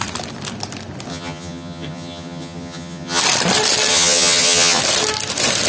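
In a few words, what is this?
plastic packaging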